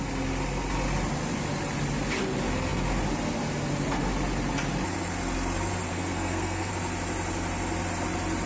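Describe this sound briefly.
JCB 3DX backhoe loader's diesel engine running while the backhoe arm digs sand.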